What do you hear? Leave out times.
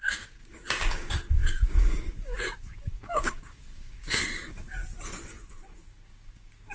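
A boy sobbing hard.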